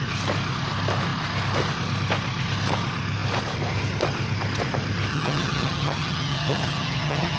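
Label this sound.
footsteps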